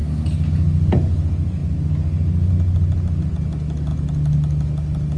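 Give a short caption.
Steady low hum of a machine or room equipment.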